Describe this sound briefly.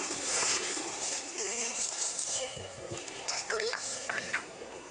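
Tomato plants' leaves and stems rustling and giving small clicks as ripe tomatoes are picked off the vine by hand, with faint voices talking in the background.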